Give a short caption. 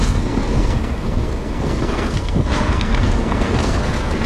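Wind buffeting the microphone of a camera carried on a moving mountain bike, a steady loud rumble with frequent short knocks and rattles.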